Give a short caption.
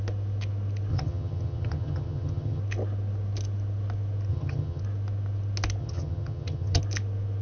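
Soldering iron tip scratching and tapping on a circuit board's solder pads while a capacitor is desoldered: scattered faint clicks and scrapes over a steady low hum.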